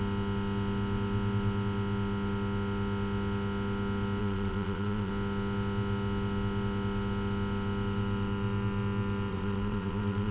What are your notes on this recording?
Inside the SEO powerplant. Walking upwards a steep staircase from the Kaverne to the transformator tunnel. The sound of electricity. Stolzemburg, SEO, Wasserkraftwerk, Im SEO-Wasserkraftwerk. Eine steile Treppe aufwärts von der Kaverne zum Transformatorentunnel. Das Geräusch von Elektrizität. Stolzembourg, SEO, usine hydroélectrique, À l’intérieur de l’usine électrique de SEO. Montée d’un escalier raide depuis la caverne jusqu’au tunnel du transformateur. Le bruit de l’électricité.